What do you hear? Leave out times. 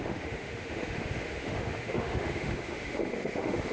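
Steady rushing of falling water from a nearby waterfall spout, loud enough to cover other sounds.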